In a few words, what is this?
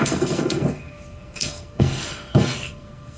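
masking tape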